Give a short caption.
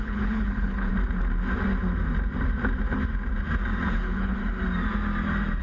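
Mini autograss racer's engine heard from inside the cabin at racing speed.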